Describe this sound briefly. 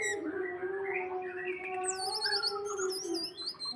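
Caged songbird singing: quick high chirps and whistled notes, some repeated in rapid runs.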